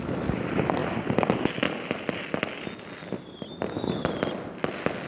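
Fireworks and firecrackers going off around the neighbourhood: a constant, irregular run of bangs and crackling pops, with a thin high whistle lasting over a second about two and a half seconds in.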